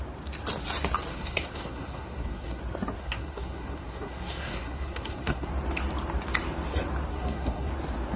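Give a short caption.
A person chewing and biting French fries.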